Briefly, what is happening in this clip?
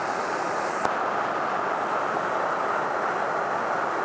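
Steady rush of water from a small waterfall cascading into a pool.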